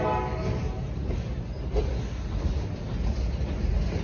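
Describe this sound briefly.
A freight train rolling past with a steady rumble and clatter of wheels on rail. The locomotive's air horn sounds four blasts.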